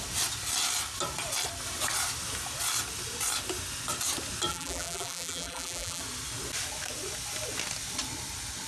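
Metal spoon stirring rice in water in a stainless steel pot, giving irregular scrapes and sloshes, thick in the first half and sparser later, over a steady hiss.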